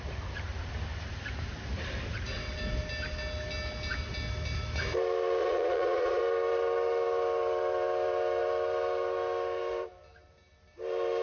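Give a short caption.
Steam whistle of Black Hills Central Railroad 110, a Baldwin 2-6-6-2T Mallet tank locomotive, blowing several tones at once in four blasts: long, long, short, long. This is the standard signal for a grade crossing ahead.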